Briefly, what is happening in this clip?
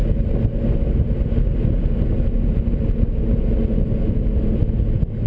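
Inside the cabin of a 2003 BMW 330i at speed on a race track. The 3.0-litre straight-six engine runs under load over a dense low rumble.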